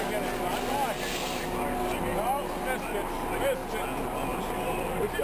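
Indistinct voices talking over a steady mechanical hum.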